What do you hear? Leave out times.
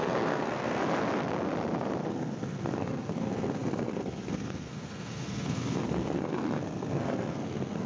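Helicopter in flight, heard from on board.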